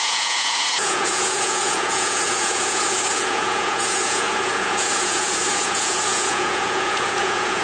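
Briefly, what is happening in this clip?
Compressed-air paint spray guns hissing steadily over a constant hum with several steady tones, the sound changing abruptly a few times.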